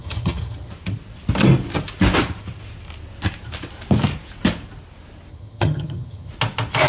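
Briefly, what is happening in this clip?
Cordless drill driving screws into a wooden frame.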